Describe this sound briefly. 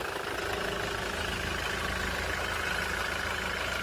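The 2008 Hyundai Grand Starex van's engine idling steadily, heard through the open engine compartment. A few sharp thuds and clunks come through.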